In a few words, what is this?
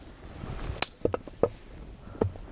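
knocking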